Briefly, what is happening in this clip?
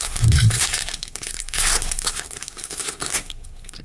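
Foil-wrapped 2021 Panini Prizm UFC trading card packs being torn open and crinkled by hand, with cards handled between the hands.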